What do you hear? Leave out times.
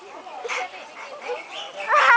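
A child's high-pitched voice.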